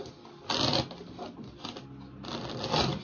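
Tarot cards being handled and shuffled on a table, with two short rustles of the cards, about half a second in and near the end.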